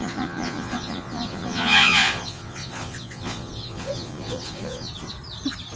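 Chickens calling: a steady run of short, high peeping chirps, with one louder, harsh call about one and a half seconds in.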